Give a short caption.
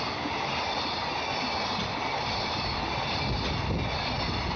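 A Japanese level-crossing warning bell pulses steadily.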